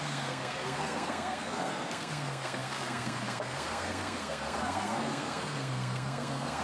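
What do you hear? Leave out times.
A motor vehicle's engine revving hard under load, its pitch climbing and dropping again and again.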